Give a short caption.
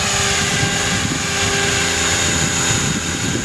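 Electric 500-size radio-controlled helicopter (HobbyKing 500GT, a T-Rex 500 clone) flying: a steady motor and gear whine over the rotor's whoosh, its pitch sliding up and down several times as the helicopter moves about and passes close.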